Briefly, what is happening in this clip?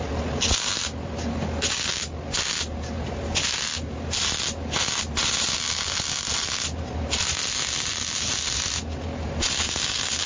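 Welding arc crackling in a string of welds on clamped steel plate assemblies: several short tack bursts first.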